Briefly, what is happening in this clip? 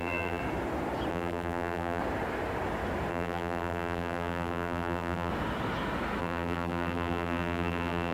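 Level-crossing bell ringing with a steady repeated stroke over the rumble of a CN freight's diesel locomotive.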